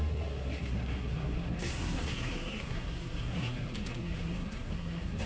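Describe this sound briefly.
Cabin noise aboard a moving MAN NG272 articulated city bus.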